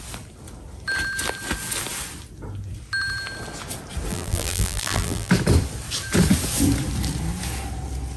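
Apple Watch timer alarm chiming short steady tones about every two seconds, signalling that the timer has run out. A few sharp knocks and rustles from handling come about halfway through.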